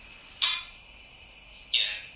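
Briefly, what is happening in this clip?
A steady high chorus of insects, crickets by its sound, trilling without a break.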